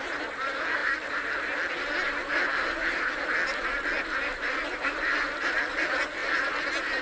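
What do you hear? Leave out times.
A large flock of domestic ducks quacking continuously, many calls overlapping into a dense chorus.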